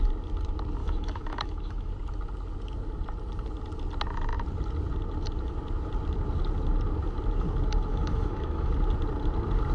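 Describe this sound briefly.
Steady rush of riding a bicycle on asphalt, heard from a camera on the moving bike: wind on the microphone and tyre noise, with a few light clicks.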